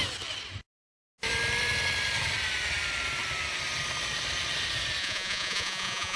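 Power drill with a twist bit boring through a plastic barrel bung. A brief burst of drilling is cut off by a half-second gap about a second in, then a long, steady drill whine follows as the hole is enlarged, its pitch drifting slightly lower.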